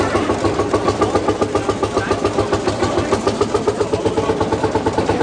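Old tractor engine running steadily with a rapid, even beat.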